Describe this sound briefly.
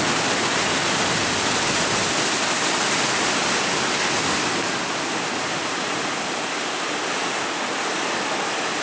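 Atlantic surf breaking on a rocky shore: a steady rush of waves that swells and eases slowly.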